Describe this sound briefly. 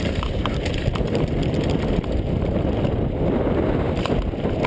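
Mondraker Kaiser downhill mountain bike ridden fast down a dirt and gravel trail: steady tyre and wind rumble, with frequent short rattles and knocks from the bike over the bumps.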